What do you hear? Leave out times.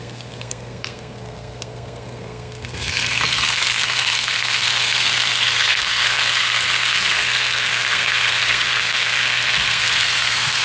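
Chopped bacon frying in a pan, a steady sizzle with scattered sharp pops of fat.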